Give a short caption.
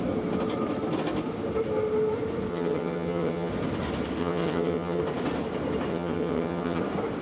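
Articulated tram passing close by on street track, its wheels and motors running steadily.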